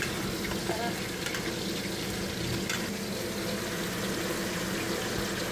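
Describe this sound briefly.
Chunks of meat sautéing with onion and tomato in a pot, a steady sizzle over a low hum, with a few sharp clicks.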